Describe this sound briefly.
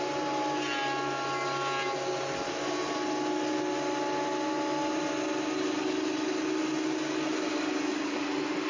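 Benchtop thickness planer switched on.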